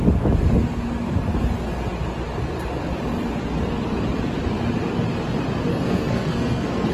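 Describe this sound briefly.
N700-series Shinkansen train pulling out of the station and accelerating past along the platform.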